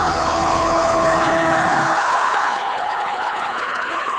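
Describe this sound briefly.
A rock band's last held chord.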